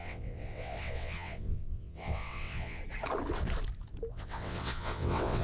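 Water splashing and sloshing close by, with irregular small knocks and clicks that grow busier about halfway through.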